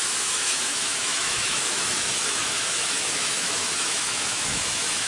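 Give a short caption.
Steam locomotive letting off steam.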